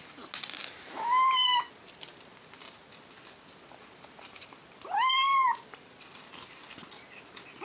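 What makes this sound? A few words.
kitten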